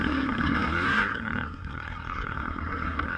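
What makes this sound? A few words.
dirt bike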